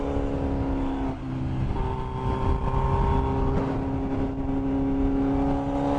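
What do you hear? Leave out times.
Kawasaki Z900 inline-four motorcycle engine under way, heard from on the bike: the engine note climbs steadily under throttle and drops back sharply several times, over a low rush of wind and road noise.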